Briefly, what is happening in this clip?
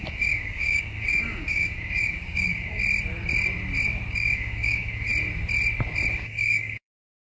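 Insects chirping.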